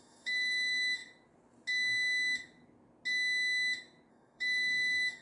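Linear LDCO850 garage door opener's beeper sounding four long, steady, high beeps, evenly spaced about a second and a half apart. The beeps confirm that a programmed remote has been deleted from the opener's memory.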